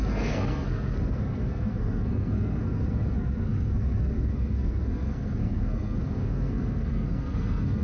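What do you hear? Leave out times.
Steady low road and engine rumble heard inside a car's cabin as it drives slowly.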